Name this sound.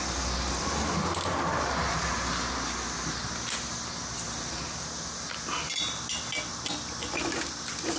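metal tools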